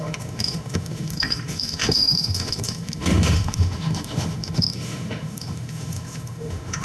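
Toy poodle puppy moving about inside a wire crate: scattered small clicks and rattles, faint high chirping tones on and off, and a short rustling burst about three and a half seconds in, with another near the end.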